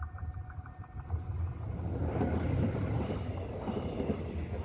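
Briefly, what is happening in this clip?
Level-crossing warning bell ringing steadily as an electric locomotive hauling a Mugunghwa passenger train approaches.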